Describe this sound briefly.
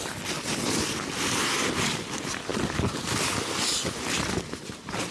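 Rustling and handling noise of camping gear being packed into a bag.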